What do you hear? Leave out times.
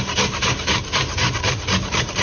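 Onion being grated by hand on a grater.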